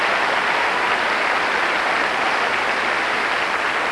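Audience applauding, a steady even wash of clapping.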